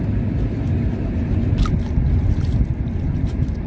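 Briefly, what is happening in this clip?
Light splashing and trickling of hands cleaning a fish in shallow water, with small clicks of handling, over a steady low rumble.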